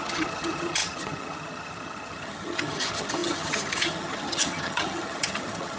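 Light, scattered clicks and taps of small hard parts and plastic packaging being handled on a desk. The clicks come more often in the second half. A faint steady high tone fades out about two seconds in.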